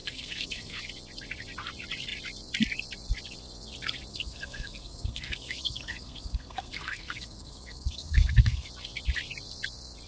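Small waves lapping and splashing against a plastic sit-on-top kayak's hull in irregular little bursts, with a low thump about eight and a half seconds in.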